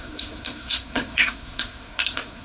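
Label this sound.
plastic packaging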